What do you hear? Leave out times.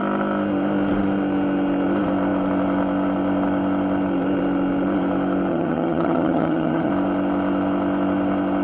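Suzuki Gixxer 150's single-cylinder four-stroke engine running under way.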